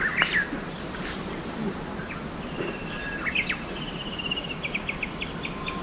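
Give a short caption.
Wild birds chirping and calling over a faint steady hiss.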